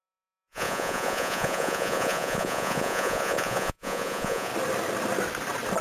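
Underwater ambience picked up by a camera held below the surface: a steady rushing hiss with scattered faint clicks. It starts about half a second in after silence and drops out for a moment about three and a half seconds in, at a cut between clips.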